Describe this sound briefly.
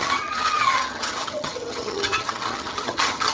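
A wooden soap cutter with a metal blade clinks and knocks as a loaf of soap is set in and cut.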